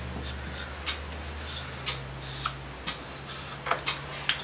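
Felt-tip marker writing on a whiteboard: faint, irregular ticks and short scratchy strokes as the pen touches and lifts off the board, over a low steady hum.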